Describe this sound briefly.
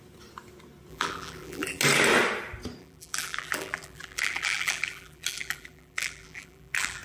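Light clicks, taps and plastic rattles from a plastic bayonet lamp holder being handled as wires are fitted and its terminal screw is turned with a small screwdriver.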